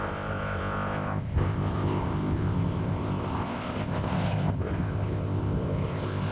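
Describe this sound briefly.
Go-kart engine revving hard.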